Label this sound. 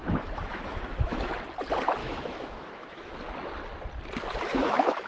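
lake waves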